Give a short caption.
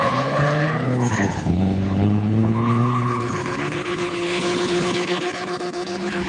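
Drift car's engine revving up and down repeatedly, with tyres squealing as it slides.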